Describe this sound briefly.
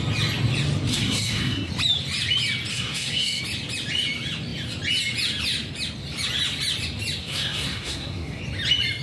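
A flock of parakeets chattering and squawking.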